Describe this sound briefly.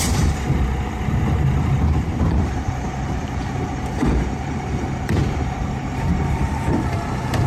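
Mack TE rear-loader garbage truck's engine running steadily, with many short sharp knocks and clanks over it.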